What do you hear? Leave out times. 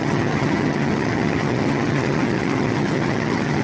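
Water rushing steadily over the rocks of a reservoir spillway as foaming whitewater; the reservoir is full and overflowing, so the spillway runs strongly.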